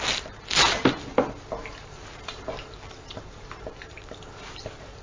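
Wooden spatula stirring milk into a flour-and-stock sauce in a frying pan: wet squishing and sloshing with light scraping, loudest in the first second or so, then softer irregular clicks as the stirring goes on.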